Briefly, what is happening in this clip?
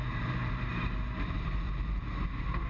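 Mitsubishi Colt rally car's engine heard from inside the cabin at racing speed, its pitch climbing as it pulls through the gears, over constant road and tyre rumble.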